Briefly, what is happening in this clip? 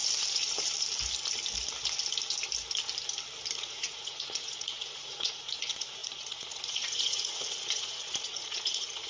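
Batter-coated chicken pieces sizzling and crackling as they deep-fry in hot oil on a high flame.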